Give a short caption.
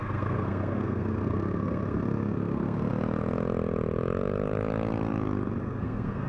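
Motorcycle engine running steadily at low speed, heard from the rider's own bike, with other motorcycles passing and revving close by. Their engines sweep up and down in pitch a few times.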